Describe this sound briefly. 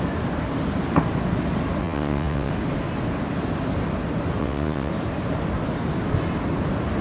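The engine of a 15-inch-gauge 'Baby Deltic' miniature locomotive running steadily as it approaches slowly with its train, as a low rumble.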